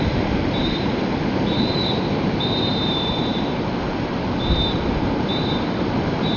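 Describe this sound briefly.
Surf washing onto a sandy beach, with wind buffeting the microphone in low gusts.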